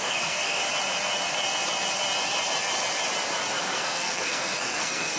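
Large-scale garden-railway model train running along its track: a steady hiss with a faint high whine from the electric locomotive and its wheels on the rails.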